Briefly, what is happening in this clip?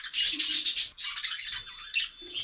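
A flock of budgerigars chirping and chattering continuously while feeding, in quick, overlapping high calls.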